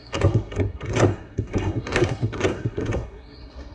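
Double-needle industrial sewing machine run slowly through vinyl upholstery, its needle bar clacking in separate stitch strokes about two to three a second, easing off near the end.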